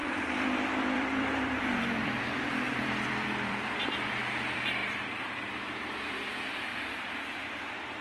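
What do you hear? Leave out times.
Road and engine noise of a moving vehicle amid road traffic.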